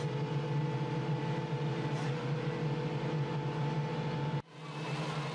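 Diesel engine and hydraulics of a GOMACO slipform concrete paver running at a steady working speed, a constant low drone with a hum. It cuts out for an instant a little before the end and fades back in.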